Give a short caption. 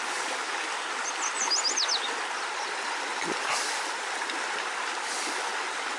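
Water of a small creek running steadily over a shallow riffle, an even rushing hiss.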